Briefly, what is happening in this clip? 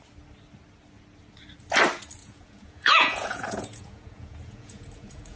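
French bulldog puppy barking.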